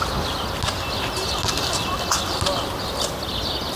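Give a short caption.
A basketball being dribbled on a hard outdoor court.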